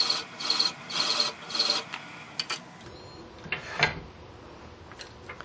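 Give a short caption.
Hand thread chaser cutting threads into a wooden insert spinning on a lathe.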